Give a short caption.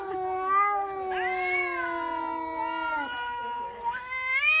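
Domestic cat yowling in long, drawn-out, wavering calls whose pitch slides downward.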